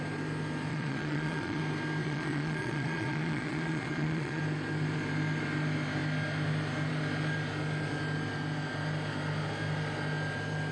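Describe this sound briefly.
Yamaha VX110 WaveRunner's four-cylinder four-stroke engine running steadily under throttle while tied up at the ramp, in a load test after its clogged exhaust-cooling passages were cleaned out, running well with no overheating.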